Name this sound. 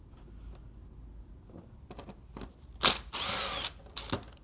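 cordless drill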